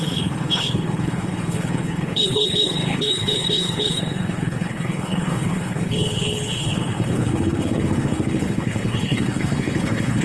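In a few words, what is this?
motorcycle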